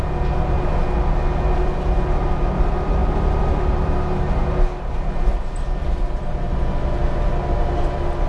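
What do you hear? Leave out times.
Cabin sound of a 2013 New Flyer D60LFR articulated diesel bus under way.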